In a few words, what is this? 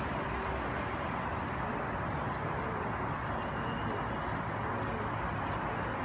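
ambient noise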